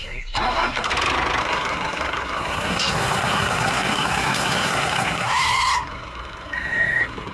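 Tractor engine starting with a loud burst, then running steadily with a pulsing beat. Two short two-tone horn beeps come about two-thirds of the way through and at the very end.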